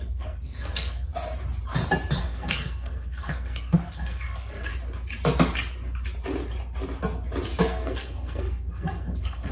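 People eating noodle soup: irregular wet chewing, slurping and lip smacks, with occasional light clinks of a spoon against metal bowls.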